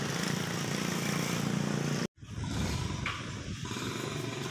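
Street traffic noise, with motorcycle and auto-rickshaw engines running. It cuts out abruptly for an instant a little over two seconds in, then carries on.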